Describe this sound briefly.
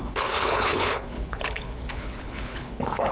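Close-miked eating sounds: sips and slurps of egg soup and soft chewing, coming in short scattered bursts.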